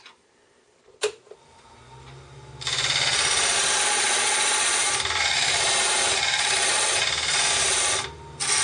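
A click, then the mini wood lathe's motor starts and spins up with a low hum. From about two and a half seconds in, a diamond parting tool cuts into the spinning wood blank with a loud, steady scraping, cutting an angled tenon for a chuck; the cut breaks off briefly near the end and resumes.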